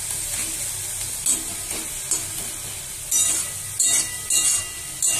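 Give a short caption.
Grated bottle gourd sizzling in a metal kadai while a spatula stirs it, scraping and knocking against the pan in bursts, with a steady sizzle in between.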